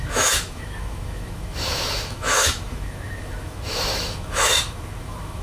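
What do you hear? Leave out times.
A woman's rhythmic breathing exercise.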